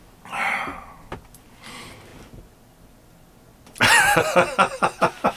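A man laughs about three and a half seconds in, a run of quick, loud pulses of voice. It is preceded by a soft breathy sound about half a second in.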